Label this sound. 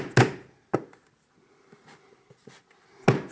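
hammer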